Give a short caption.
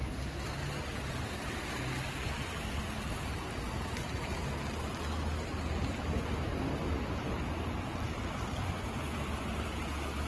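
City transit bus approaching and passing close by on a wet, slushy street: its engine drone under a steady hiss of tyres through slush.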